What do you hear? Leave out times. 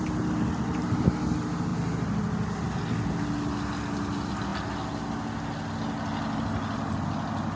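A motor engine running steadily, its low pitch drifting slowly.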